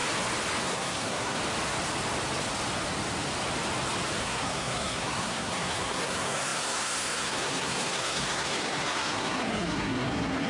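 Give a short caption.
F/A-18 Super Hornet's twin jet engines running at high power on the carrier's steam catapult, a steady rushing noise.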